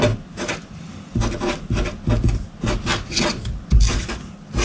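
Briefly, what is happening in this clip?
Marker pen writing on paper: the tip rubs and scratches across the sheet in quick short strokes, letter after letter.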